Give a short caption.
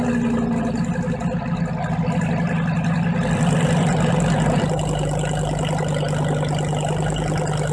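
Lamborghini Gallardo LP 570-4 Superleggera's V10 starting up.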